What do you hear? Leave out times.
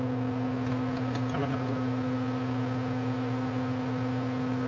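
Wire-feed (MIG) welder tack-welding steel.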